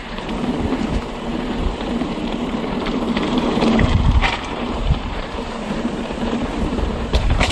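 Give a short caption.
Mountain bike riding a dirt trail: tyres rolling over the ground and the bike rattling over bumps, with wind buffeting the microphone as it goes.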